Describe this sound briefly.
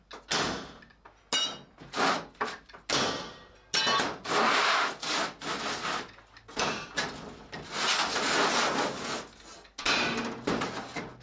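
Sheet steel being handled and cut: irregular metal knocks, clanks and scraping.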